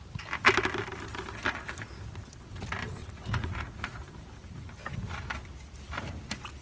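Livestock guardian dog puppies scuffling at a woven-wire fence pen: irregular clicks, scratches and light rattling of paws on straw and wire, busiest about half a second in.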